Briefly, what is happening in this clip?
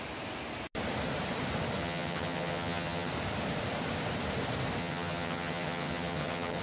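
Whitewater creek rushing over rocks in a steady, even wash of water noise.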